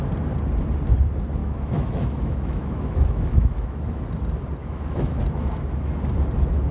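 Small manual car driving in third gear, heard from inside the cabin: a steady low engine and road rumble with a few brief louder thumps.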